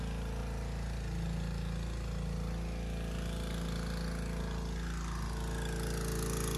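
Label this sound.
pressure washer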